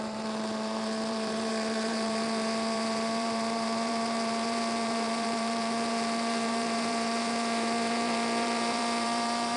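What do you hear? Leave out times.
Motorcycle engine holding a steady cruising note at highway speed.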